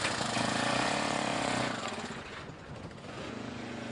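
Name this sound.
motorcycle engine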